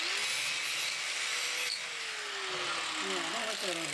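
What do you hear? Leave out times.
Angle grinder running against the steel truck frame, its motor whine wavering in pitch as the disc bites into the metal.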